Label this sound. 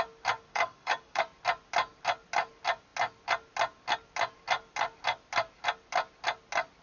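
clock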